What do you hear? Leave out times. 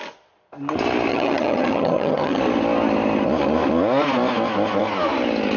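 Gas chainsaw crosscutting a thick timber beam, engine pitch dipping and recovering several times as the chain loads up in the cut.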